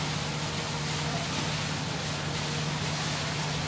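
A marine engine running steadily: a constant low hum under an even wash of noise.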